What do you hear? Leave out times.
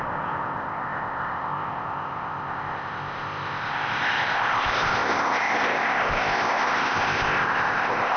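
Highway traffic passing.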